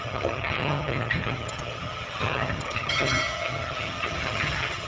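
Komatsu hydraulic excavator's diesel engine running steadily at a distance while it works through brush, with scattered knocks and cracks. A brief high ringing chime about three seconds in.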